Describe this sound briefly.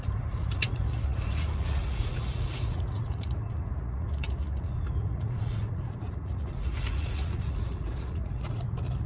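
Small clicks and light scratching from fingers working at the breaker points of an open distributor on a 1937 Plymouth flathead six.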